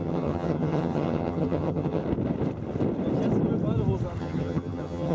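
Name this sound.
wind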